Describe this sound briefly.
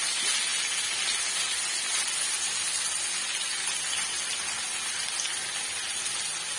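Spiced masala gravy sizzling steadily in a frying pan as whole fried koi (climbing perch) are laid into it; the sizzle slowly dies down.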